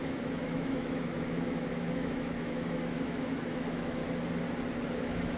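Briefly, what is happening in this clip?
Steady low hum with several held droning pitches in a bee wintering room, where ventilation fans run and wintering honeybee colonies hum in their hives.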